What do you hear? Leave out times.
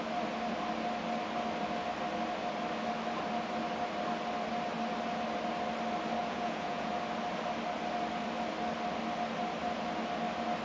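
Steady mechanical hum with a constant mid-pitched whine and a fainter lower hum beneath it.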